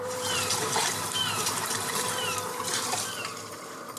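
HF radio receiver tuned to the WWV time-signal broadcast from Fort Collins: a hiss of shortwave static over a faint steady tone, with a couple of faint ticks marking the seconds.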